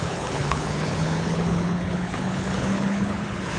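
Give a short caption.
Cars and a van driving over the railroad crossing one after another after the gates lift.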